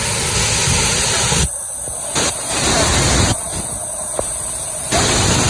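Steady rushing noise of a waterfall, heaviest in the low end, that drops out suddenly twice for a second or so.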